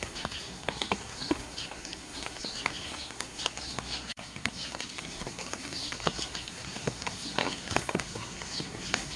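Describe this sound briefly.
Steady light rain with irregular close drops pattering and ticking, dripping from the edge of a thatched roof onto wet ground and stones.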